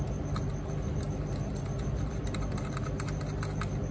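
Light, irregular little clicks of a nut being turned by hand onto a motor controller's threaded terminal stud, over a cable's crimped ring lug; the clicks come thicker in the second half, over a steady low hum.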